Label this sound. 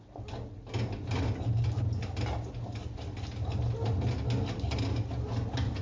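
frying food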